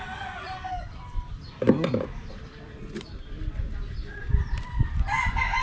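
Rooster crowing twice: a crow of about a second at the start and a longer, louder crow near the end.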